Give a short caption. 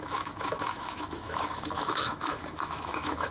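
Rubber wiring shroud and plastic multi-pin connectors being handled and pushed over one another: scattered small clicks, rustling and rubbing.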